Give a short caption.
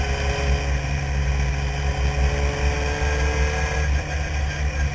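Renault-engined single-seater formula car at speed, heard from the cockpit: the engine note climbs and drops back again and again as it accelerates and changes gear.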